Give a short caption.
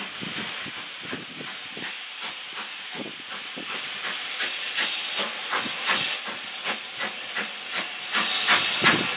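BR Standard Class 5 4-6-0 steam locomotive No. 73082 'Camelot' working a train.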